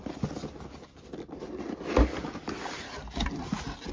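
Cardboard box being opened by hand: the tuck-in lid is pulled free and lifted, with soft rustling and scraping of cardboard. One sharp knock comes about two seconds in.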